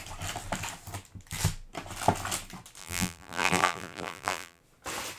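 Trading-card hobby box and foil card packs being handled, rustling and crinkling in short bursts, busy for the first four seconds or so and then quieter.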